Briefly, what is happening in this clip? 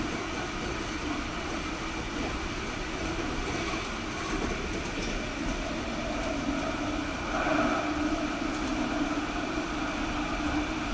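Stadler Variobahn light-rail tram running at speed, heard from inside the car: a steady rumble of wheels and running gear under a constant electric drive whine.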